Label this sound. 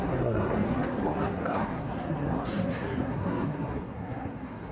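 crowd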